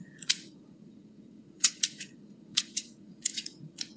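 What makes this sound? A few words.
metal skewer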